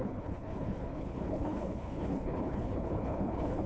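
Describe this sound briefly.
A Fukuoka City Subway Nanakuma Line linear-motor train running at speed through a tunnel, heard from inside the rear cab. The wheels and tunnel make a steady rumble.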